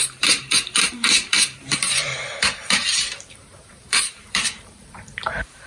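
Steel chopsticks clicking and scraping against a steel tray as noodles are gathered up: a quick run of sharp clicks, about three or four a second, for the first three seconds, then two more clicks a little past four seconds.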